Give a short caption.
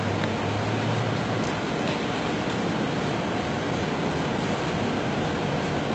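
A steady, fairly loud rushing noise with no breaks.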